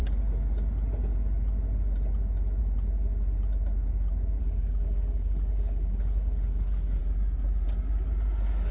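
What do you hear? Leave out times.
Steady low rumble of a 1971 Dodge Challenger convertible on the move, road and engine noise heard from inside the car.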